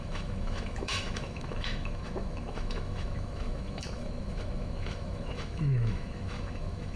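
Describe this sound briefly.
Metal fork and spoon clinking and scraping against ceramic plates and a bowl while eating.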